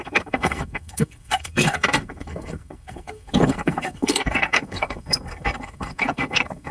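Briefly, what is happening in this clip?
Irregular metallic clicks, taps and scrapes of a wrench and socket on the Torx bolt of a VW Beetle's front brake caliper bracket as the bolt is worked loose and turned out by hand.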